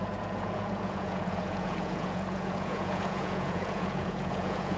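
Motorboat's engine running steadily under way: an even low hum with a rush of wind and water over it.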